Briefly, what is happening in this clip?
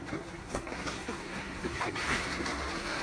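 Excavator and hydraulic container shear working scrap metal: a steady engine and hydraulic hum.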